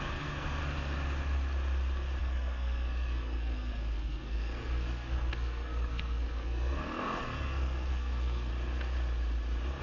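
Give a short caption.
ATV (quad bike) engine running while riding, revving up and easing off several times, over a heavy, steady low rumble.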